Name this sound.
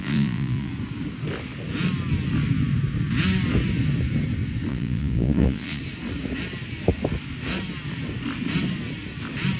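motorcycle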